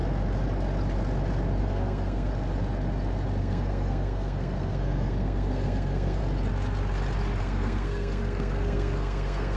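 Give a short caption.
UTB Universal 650 tractor's four-cylinder diesel engine running steadily and loudly while pulling a mounted crop sprayer, heard from the tractor seat.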